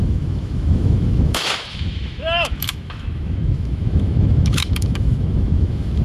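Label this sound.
rifle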